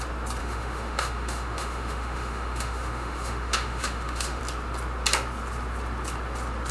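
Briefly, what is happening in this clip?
A deck of tarot cards being shuffled by hand: soft, irregular clicks and flicks of card on card, with a few sharper snaps along the way.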